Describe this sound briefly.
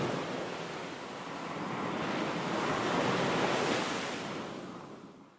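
Waves washing in.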